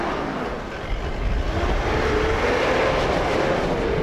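An SUV's engine running hard as it drives fast across loose sand, its pitch wavering and slowly rising.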